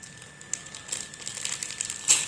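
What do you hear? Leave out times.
Samoyed dog licking and biting at a frozen ice-cream bar.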